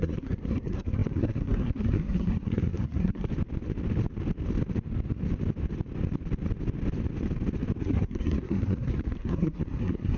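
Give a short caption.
Motorcycle running at road speed with heavy wind buffeting on the microphone over the engine.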